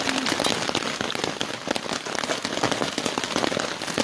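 Steady rain falling, with many large drops striking a nearby surface in quick, irregular taps.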